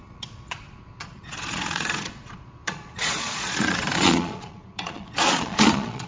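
Milwaukee quarter-inch cordless electric ratchet running in three bursts, the middle one the longest, with a few clicks between, as it runs down and snugs the 10 mm nuts holding a carburetor to a small engine.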